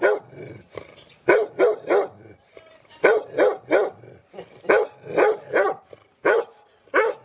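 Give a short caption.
Several dogs barking one after another in short runs of a few barks with pauses between: first a dachshund's barks.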